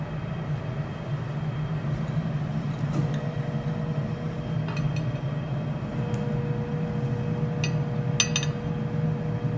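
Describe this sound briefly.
Steady low hum, most likely the extraction over a teppanyaki griddle, with scattered light clinks of metal utensils and tableware.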